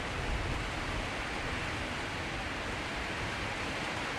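Heavy rain pouring down in a strong wind, a steady dense hiss.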